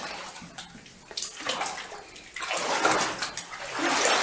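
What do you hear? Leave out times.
Footsteps splashing and sloshing through shallow water, in uneven surges.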